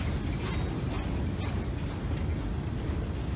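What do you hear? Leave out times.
Loaded freight cars of a Norfolk Southern unit train rolling across a steel railroad trestle: a loud, steady, heavy rumble with scattered clatter from the wheels.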